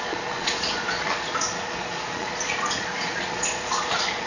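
A plaster of Paris bandage being wetted in a basin of warm water and lifted out, with scattered light drips and small splashes, over a faint steady hum.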